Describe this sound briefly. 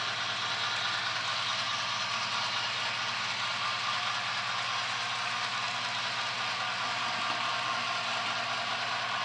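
HO scale model freight train running on the track.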